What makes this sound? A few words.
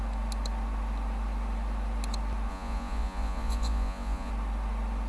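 electrical hum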